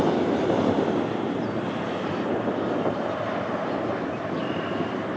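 Jet airliner's engines at takeoff power during the takeoff roll and lift-off, a dense steady rumble that eases slightly toward the end.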